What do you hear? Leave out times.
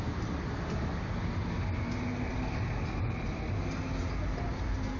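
Steady low rumble of wind buffeting the onboard camera microphone as the SlingShot ride capsule bounces and spins in the open air.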